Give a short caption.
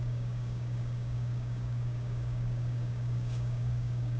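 Steady low hum of a bare hard disk drive spinning during a benchmark's burst read test, pretty quiet.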